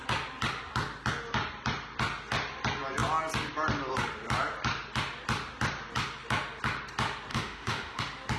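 Basketball pounded low and hard on a concrete garage floor in a steady one-hand dribble, about three sharp bounces a second.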